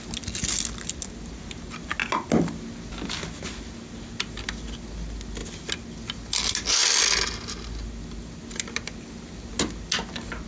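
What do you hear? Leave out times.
A small plastic case being handled over a tray of slime: scattered plastic clicks and taps.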